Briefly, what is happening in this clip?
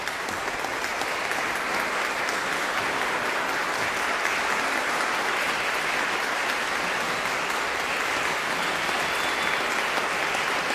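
Audience applauding.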